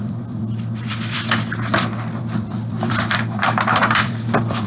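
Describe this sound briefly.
Irregular small clicks, taps and rustles of a paper picture book being handled and its pages turned, over a steady low hum.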